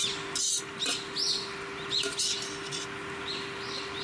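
Spoon clinking and scraping against a metal camping pot while eating from it: three sharp clinks about a second apart, with a short rustling scrape between the first two. A bird chirps a few times in the background, once about one and a half seconds in and again near the end.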